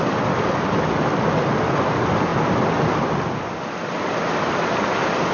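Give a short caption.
Mountain stream rushing over rocks and small cascades, a steady water rush.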